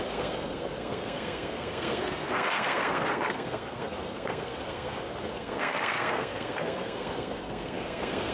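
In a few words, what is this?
skis on snow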